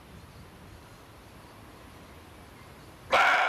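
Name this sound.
muntjac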